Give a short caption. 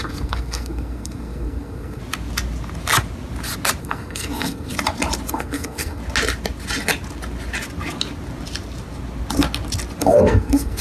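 A sheet of white paper being folded and creased by hand on a tabletop: scattered crisp rustles and sharp crackles as the folds are pressed flat.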